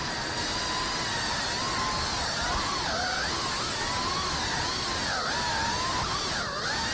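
Whoop FPV drone's small motors and ducted propellers whining loud and close, the pitch wavering and dipping with throttle changes several times, most sharply about six and a half seconds in.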